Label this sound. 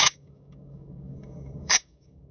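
rifle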